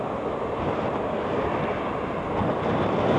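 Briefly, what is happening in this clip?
Embraer EMB-120 Brasilia twin-turboprop airliner landing.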